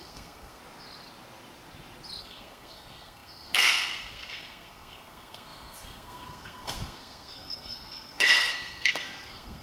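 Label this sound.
baseball bat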